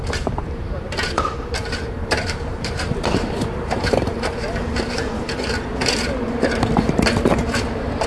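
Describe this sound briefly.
Irregular sharp clicks and knocks.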